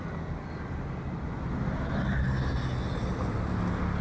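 Road traffic: a motor vehicle engine running as it passes close by, swelling about two seconds in, over a steady low rumble.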